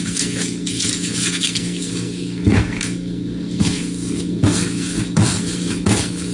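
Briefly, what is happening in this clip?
Hands tearing off pieces of risen bread dough and shaping them.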